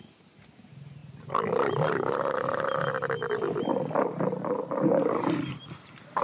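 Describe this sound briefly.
A pair of leopards growling during courtship and mating. Short low growls come in repeated bouts.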